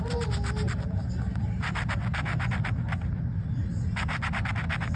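Coin scratching the coating off a scratch-off lottery ticket: three bursts of rapid back-and-forth scraping strokes with short pauses between them.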